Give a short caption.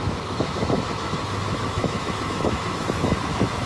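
Steady low vehicle rumble with frequent irregular soft knocks.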